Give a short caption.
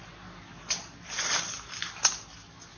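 Macaque eating a red fruit.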